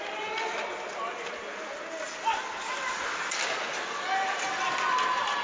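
Ice rink ambience during live hockey play: faint shouting voices of players and spectators echoing in the arena, with a couple of sharp stick-on-puck clacks in the middle.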